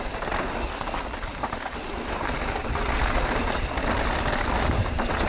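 Mountain bike rolling over a dirt and rock trail: a steady rumble of wind on the microphone with scattered clicks and rattles from the tyres and bike, and one sharp knock near the end.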